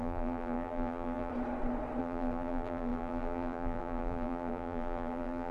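Eahora Juliet e-bike running at a steady cruising speed on a paved trail: a steady droning hum that holds one pitch throughout, over a fluctuating low wind rumble on the microphone.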